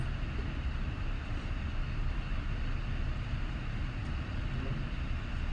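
Steady low rumble with a faint hiss and no distinct events: room tone between stretches of talk.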